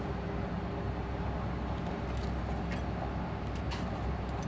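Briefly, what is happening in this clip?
Steady kitchen noise with a low hum, with a few light clicks and crackles as pieces of crisp tempura are handled and set down on a paper-lined plate.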